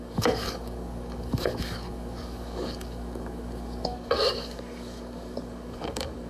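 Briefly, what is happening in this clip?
Kitchen knife chopping vegetables on a wooden cutting board.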